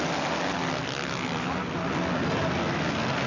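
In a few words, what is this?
motocross bikes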